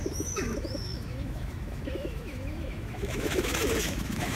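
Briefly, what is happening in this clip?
Feral rock pigeons cooing, low wavering calls on and off.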